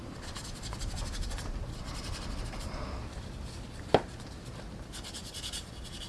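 A small paintbrush scratching and rubbing against the plastic of a scale-model fuel tank as oil paint is worked on, in three short spells of quick strokes. There is one sharp click a little past the middle.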